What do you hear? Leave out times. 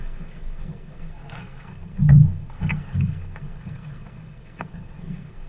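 Kayak paddling heard from a camera mounted low on the hull: paddle strokes splashing and water washing along the boat, over a steady low rumble.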